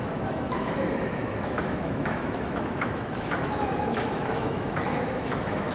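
Table tennis balls being hit by paddles and bouncing on tables: irregular sharp clicks, several a second, from more than one table, over a steady background hum.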